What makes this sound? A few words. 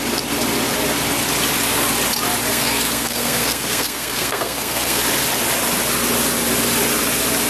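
knife scraping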